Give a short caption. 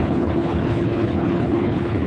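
Racing car engine held at full throttle down a long straight, heard from on board: one steady engine note under constant wind and road noise.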